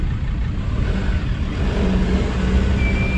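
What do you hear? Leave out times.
Four-wheel-drive engine running under load.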